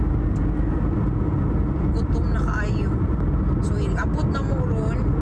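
Steady low rumble of road and engine noise inside a moving car's cabin, with quiet voices under it in the middle.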